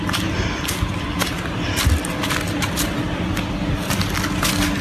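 Footsteps on steps covered in dry fallen leaves, a short crunch at each step, about two a second.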